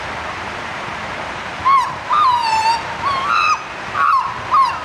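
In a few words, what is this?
animal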